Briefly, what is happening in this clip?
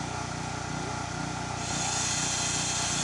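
An engine running steadily at idle with an even low throb.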